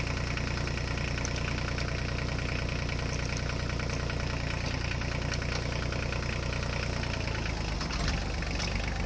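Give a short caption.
Heavy vehicle's diesel engine running.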